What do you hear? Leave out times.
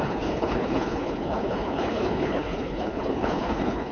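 An R142-series New York City Subway train pulls out and accelerates away.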